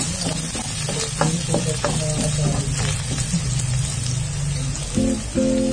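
Minced garlic sizzling in hot cooking oil in a wok, with a spatula scraping and knocking against the wok as it is stirred, mostly in the first half.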